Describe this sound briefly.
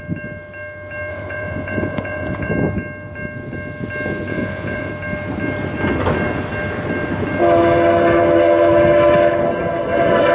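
Multi-tone air horn of an approaching VIA Rail EMD F40PH-2D diesel locomotive sounding long blasts, growing much louder as the train closes in at speed.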